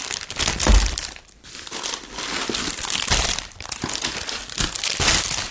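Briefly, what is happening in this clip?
Plastic bubble-wrap box liner and bagged produce crinkling and rustling in irregular bursts as items are pulled out of a cardboard box.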